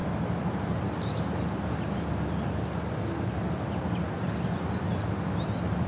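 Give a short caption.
Birds chirping in many short, high calls over a steady low rumble of outdoor ambient noise.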